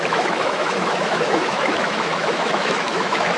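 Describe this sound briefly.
Clear, shallow stream running over rocks: a steady, even rush of flowing water.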